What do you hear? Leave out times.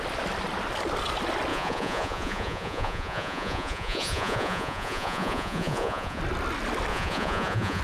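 Small waves lapping at a sandy shoreline.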